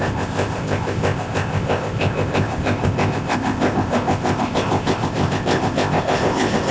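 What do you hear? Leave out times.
NSW C36-class 4-6-0 steam locomotive 3642 working a train, its fast steady exhaust beats growing louder as it approaches and passes.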